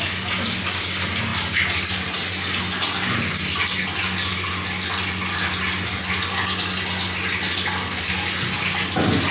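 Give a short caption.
Steady rushing hiss with a low hum beneath it, and a few faint knocks.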